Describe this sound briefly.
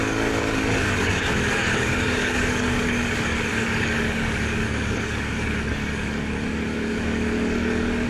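Can-Am Outlander 1000 XT-P ATV's V-twin engine running under way.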